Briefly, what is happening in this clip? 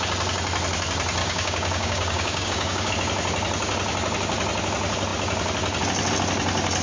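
Rice threshing machine running under load, its drum driven by a small single-cylinder diesel engine, a steady loud mechanical din as rice straw is fed in and threshed.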